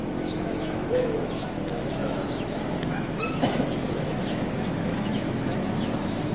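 Outdoor ambience with birds chirping in short, repeated calls over a steady background hum, the calls bunching briefly about three and a half seconds in.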